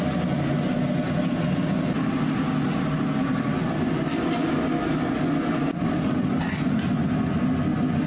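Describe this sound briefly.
Moong dal bhaji deep-frying in a large kadhai of hot oil, under a steady low rumble.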